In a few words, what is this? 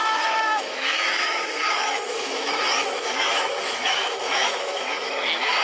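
car engine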